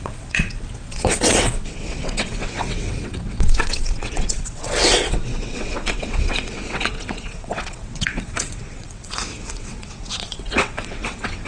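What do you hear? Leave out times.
Close-miked eating of mutton curry and rice by hand: chewing and wet mouth sounds, with scattered sharp smacks and clicks.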